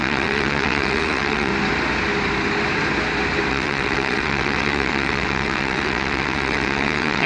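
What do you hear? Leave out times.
Hitachi Zaxis 210 excavator's diesel engine running steadily under hydraulic load while the bucket works dry, stony soil.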